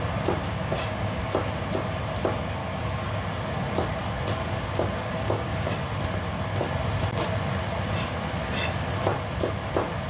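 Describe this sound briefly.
Kitchen knife slicing small chilies on a cutting board.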